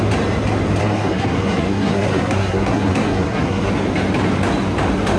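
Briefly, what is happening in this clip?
R62A subway cars rolling past on the track under tow, a steady low rumble with a hum, and wheels clicking sharply many times over rail joints.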